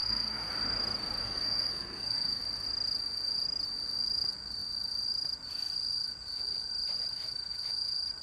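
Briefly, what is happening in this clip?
Crickets trilling in a steady, unbroken high-pitched chorus.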